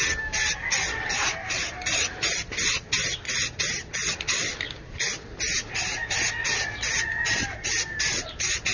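Aerosol spray-paint can of Rust-Oleum satin black paint and primer, sprayed in quick short bursts of hiss, about three a second, laying even coats on an intake manifold.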